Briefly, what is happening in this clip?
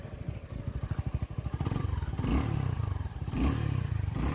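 Suzuki Gixxer SF 250's single-cylinder engine idling just after starting.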